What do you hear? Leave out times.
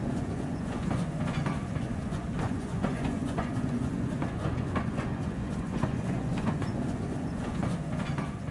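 Railway carriages passing at speed: steady rumble of the train with repeated clicks of the wheels over rail joints.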